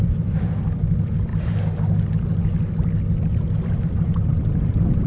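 A steady low rumble of wind on the camera microphone aboard a small open boat.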